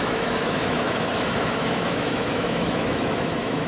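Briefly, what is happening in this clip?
Truck and pickup engines running on a steep hill road, with tyre and road noise.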